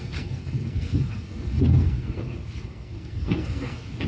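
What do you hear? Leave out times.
Low rumble inside a metro train car.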